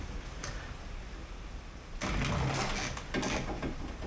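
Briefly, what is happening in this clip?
Bolts being tightened with a hand tool inside the bare steel door of a Toyota Corolla KE20, fixing the window glass in place.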